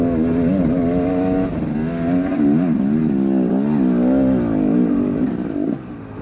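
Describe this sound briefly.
Dirt bike engine revving unevenly in quick throttle blips, its pitch swinging up and down.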